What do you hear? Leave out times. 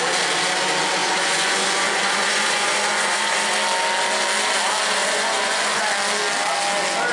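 Engines of several Bomber-class stock cars racing together on an oval track, their pitch rising and falling as the drivers get on and off the throttle.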